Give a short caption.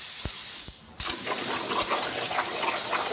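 CNC plasma cutting torch cutting steel plate: a loud, steady hiss of the arc and air.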